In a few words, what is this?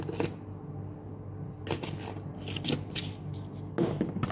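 plastic bag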